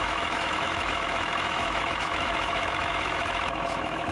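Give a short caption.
Boat motor running steadily under way, with a steady rushing noise over it.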